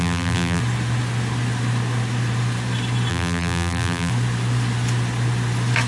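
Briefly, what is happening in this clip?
Steady low machine hum, like a fan running, with a few short sharp clicks as wires and pliers are handled.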